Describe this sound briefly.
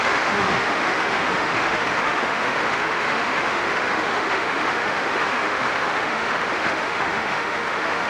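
Large audience applauding in a long, steady round of clapping.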